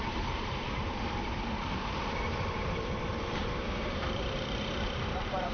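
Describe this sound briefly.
Wind rushing over a handlebar-mounted action camera on a moving bicycle, a steady low roar, with the hum of car traffic in the lanes alongside.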